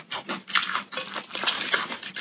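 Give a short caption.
Crisp crackling and crunching of raw vegetables close to the microphone: crunchy raw onion and vegetables being chewed while a raw cabbage leaf is torn apart by hand.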